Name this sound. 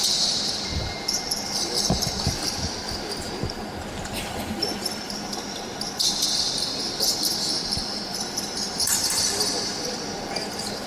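shoe squeak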